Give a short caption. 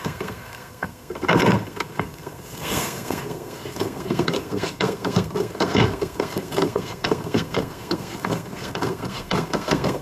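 A screw being driven by hand with a screwdriver into the carbon-fibre side skirt's fixing hole.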